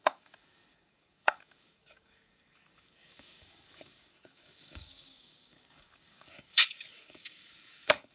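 A balloon filled with shaving cream being pricked with a pin: a couple of sharp clicks, a faint hiss as the foam squeezes out through the holes, then a loud pop about six and a half seconds in as the balloon bursts, followed by one more sharp click.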